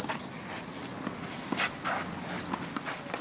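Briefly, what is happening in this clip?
Tennis rally on a clay court: sharp racket-on-ball hits.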